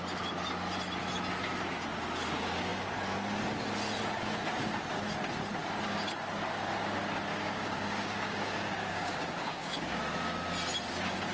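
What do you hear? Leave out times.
Caterpillar D8T bulldozer working up close: its C15 diesel engine runs steadily under load, its note shifting a few times, over the clatter of its steel tracks and rock being pushed by the blade.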